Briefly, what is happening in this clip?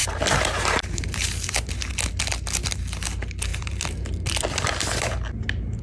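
Glossy slime stretched and squeezed by hand, with fine wet clicks and pops.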